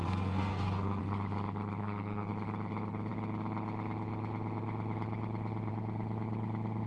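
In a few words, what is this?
aircraft engine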